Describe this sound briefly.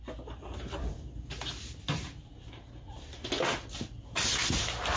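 Light knocks and scuffling on a wooden floor from kittens play-fighting.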